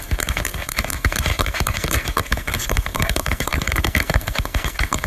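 Dry ASMR mouth sounds, a rapid irregular run of tongue clicks and lip smacks close to a condenser microphone.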